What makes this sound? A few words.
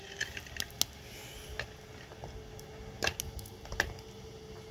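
campfire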